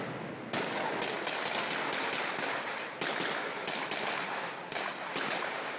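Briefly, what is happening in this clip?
Simulated gunfire in a police drill.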